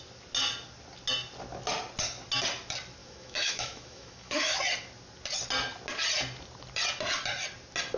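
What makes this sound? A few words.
stirring pot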